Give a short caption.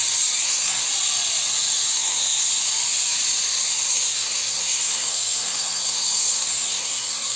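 Power tools grinding and carving stone: a steady, high-pitched whine and hiss with no break.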